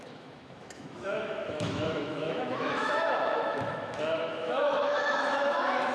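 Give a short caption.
A basketball bouncing on a hardwood gym floor during play, with players' voices calling out across the court, in the echo of a large gym.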